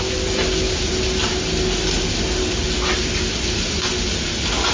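Shredded carne seca sizzling steadily in a frying pan on the stove, with a handful of light clicks and taps of a spoon scraping cream out of a small tub.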